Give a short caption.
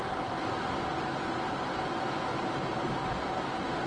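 Car interior while driving at low speed: steady engine and tyre noise with a faint steady tone running through it.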